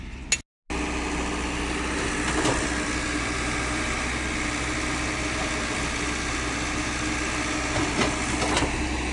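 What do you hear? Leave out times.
Hyundai excavator's diesel engine running steadily while its bucket digs a trench, with a few short knocks.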